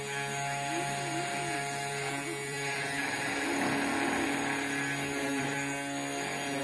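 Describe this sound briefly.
A 3018 desktop CNC router carving with a V-bit. The spindle motor runs with a steady whine, and short rising-and-falling whines come in as the head moves along its path.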